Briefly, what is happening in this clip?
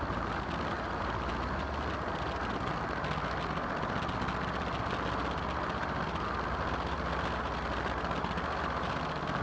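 Steady running noise of a model train heard from a camera riding on one of its coaches: the wheels rolling along the rails.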